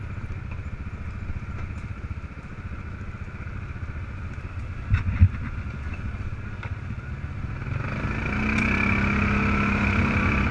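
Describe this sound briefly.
ATV engine running steadily while riding over a bumpy dirt trail, with a few sharp knocks from the machine going over bumps.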